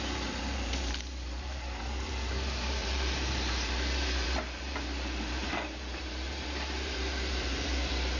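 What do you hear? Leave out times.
Hitachi Zaxis 110MF excavator's diesel engine running steadily with a low drone while the machine digs mud out of a ditch, with several sharp knocks along the way.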